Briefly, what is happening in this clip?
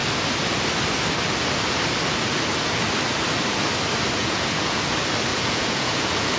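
Running stream water: an even, steady rush with no breaks.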